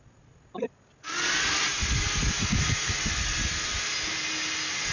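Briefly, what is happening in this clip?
Ratchet wrench clicking and metal tools clinking as the engine-mount bolts are tightened.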